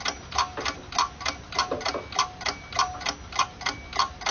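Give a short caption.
Darkroom timer ticking in a rapid, even rhythm, with a couple of soft knocks as a print is handled in a tray.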